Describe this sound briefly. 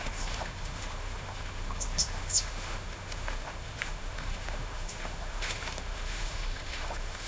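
Outdoor walking ambience: a steady low rumble throughout.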